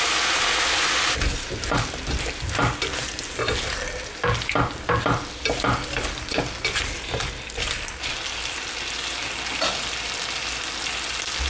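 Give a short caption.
Chicken pieces and leek sizzling hard in a stone-coated pot on a gas burner as they are turned with wooden chopsticks.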